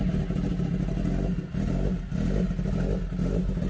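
Kawasaki Ninja ZX-10R's inline-four engine running loud through a full-system Arrow exhaust and being revved, with brief dips in level about one and a half and two seconds in.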